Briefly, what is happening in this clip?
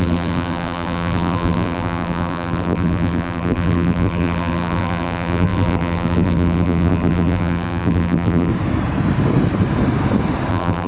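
Boeing 787 Dreamliner's turbofan engines running at low thrust while the airliner taxis onto the runway and lines up. The sound is a steady rumble with a faint whine over it.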